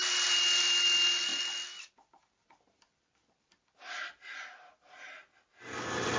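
Cordless drill running steadily for about two seconds as it bores a pilot hole into a wooden guide rail, then stopping abruptly. A few soft handling knocks follow, and near the end a steady electric motor hum builds up.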